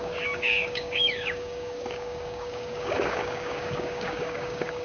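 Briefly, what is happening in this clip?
African elephant wallowing in a waterhole, with several bursts of splashing water.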